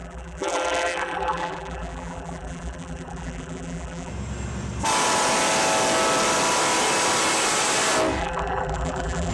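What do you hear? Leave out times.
Nathan Airchime K5LLA five-chime locomotive air horn sounding a series of blasts.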